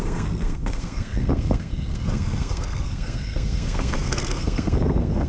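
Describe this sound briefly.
Mountain bike descending a dirt trail at speed: a steady rush of wind on the microphone and tyres rolling over dirt, with frequent knocks and rattles from the bike over bumps.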